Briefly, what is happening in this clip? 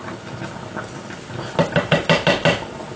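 Cooking utensil knocking and clattering against a pot or pan.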